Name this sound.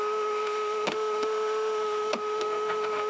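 engine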